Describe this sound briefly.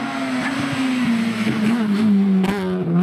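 Rally cars passing one after another at full throttle. Their engines rev up and drop sharply in pitch several times at gear changes and under braking.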